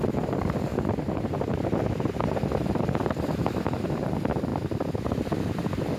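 Loud, steady wind buffeting the microphone, over sea surf washing on a rocky shore.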